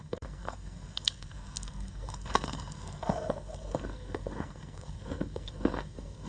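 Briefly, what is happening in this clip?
Close-up biting and chewing of a chunk of chalk: a steady, irregular run of dry, crumbly crunches.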